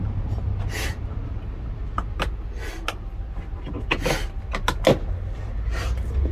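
Scattered clicks, knocks and rustling of tools and parts being handled, the sharpest click about five seconds in, over a low steady hum.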